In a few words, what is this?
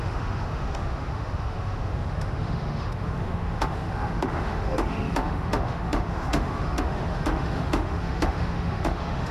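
cleaver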